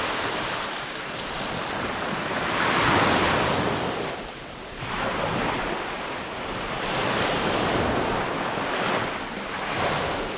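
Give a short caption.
Ocean surf breaking on a beach.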